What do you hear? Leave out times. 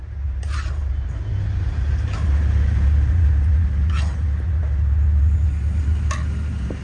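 Wooden pestle pounding wet gongura chutney in a stone mortar: a run of dull, low thuds, heaviest in two long stretches, with occasional sharper knocks of wood on stone.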